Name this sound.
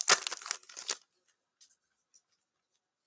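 card pack wrapper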